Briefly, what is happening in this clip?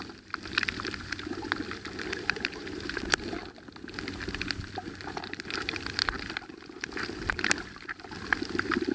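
Underwater noise picked up by a camera held underwater over a coral reef: a steady crackling, bubbling water sound full of small clicks, with a faint low steady hum underneath.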